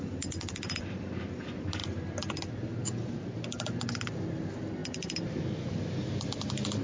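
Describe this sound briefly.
Small masonry trowel clinking and scraping on miniature bricks and mortar: sharp metallic taps in irregular clusters as bricks are set and tapped into place.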